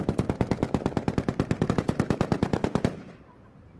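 Machine-gun fire: one long burst of about twelve shots a second that stops sharply about three seconds in.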